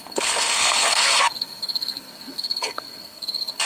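Bursts of hissing static from a handheld ghost-hunting device: one lasting just over a second, then another starting near the end. Crickets chirp in short, evenly pulsed trills.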